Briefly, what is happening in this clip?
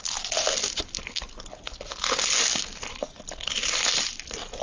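Biting and chewing a crunchy cereal treat bar made of crispy rice cereal, close-miked.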